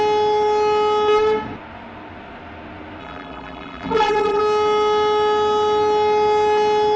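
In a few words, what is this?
train horn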